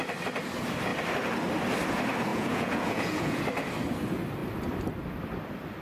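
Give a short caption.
Tobu 50000-series electric trains passing, with a run of clacks from the wheels over the rail joints.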